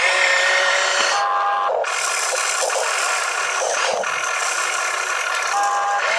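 Electric gear motors of an RC excavator whining as the boom lifts a bucket of dirt and the upper body slews round, the whine stopping and restarting with each control movement.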